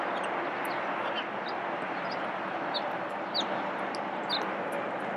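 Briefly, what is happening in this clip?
Steady rushing background noise with a scattering of about ten short, high bird chirps.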